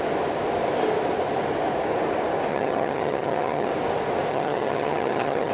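Steady, even rushing noise in a welding shop while a TIG arc burns on stainless steel pipe, with a faint tick about half a second in.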